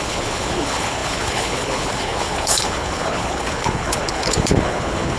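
Steady wash of a canal boat under way on the water, with a few sharp clicks and knocks; the loudest comes near the end.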